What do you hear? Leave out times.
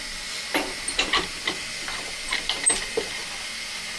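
Kitchen handling sounds: scattered short taps, clicks and rustles as large leaves, a plastic basin and dishes are handled while tamales are wrapped, over a steady faint hiss.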